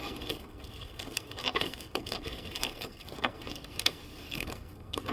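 Thin BF Sport heat transfer vinyl being weeded by hand: the excess vinyl is peeled off its carrier sheet with soft crinkling and scattered small crackles.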